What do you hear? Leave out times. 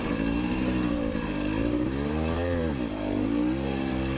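KTM 300 two-stroke dirt bike engine revving up and down as the throttle is worked on a trail ride.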